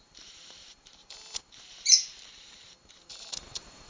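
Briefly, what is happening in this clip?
Lovebirds chirping.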